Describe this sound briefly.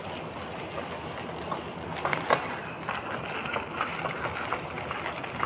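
Mountain bike ridden over a packed dirt road, with scattered clicks and knocks from the bike and tyres over a steady background noise.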